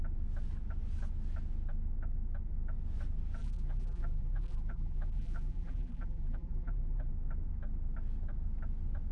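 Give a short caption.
Scania S500 truck's V8 diesel running at low revs, heard inside the cab as a steady low hum.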